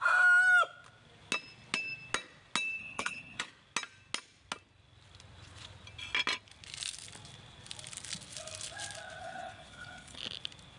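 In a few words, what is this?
cleaver chopping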